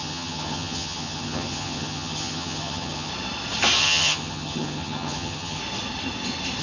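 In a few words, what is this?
rewinding machine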